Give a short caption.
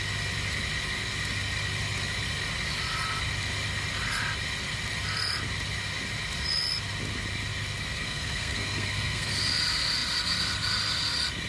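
Wood lathe running with a steady low hum, while hand-held chisels cut and scrape a spinning wooden spindle.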